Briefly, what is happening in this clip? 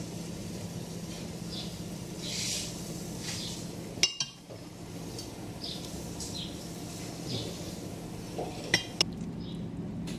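A steel spoon clinking and scraping against a glass bowl and a metal baking tray as cooled sugar syrup is spooned over crisp baked baklava rolls. Irregular sharp clinks come with soft hissing patches in between.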